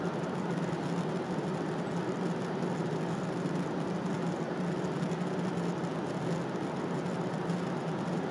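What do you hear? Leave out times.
Airliner cabin noise in flight: the steady rush of the engines and airflow, with a constant low hum under it.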